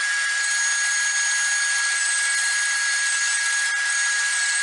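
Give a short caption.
A 14-inch bandsaw running and cutting 5/4 maple.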